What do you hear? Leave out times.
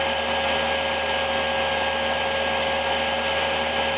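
Chinese diesel heater running after ignition, its combustion-air blower fan spinning at about 4,700 rpm: a steady, even rushing hum with a few fixed whining tones.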